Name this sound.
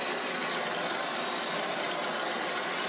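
wood lathe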